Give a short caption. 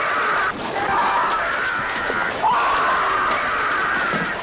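A man screaming in agony.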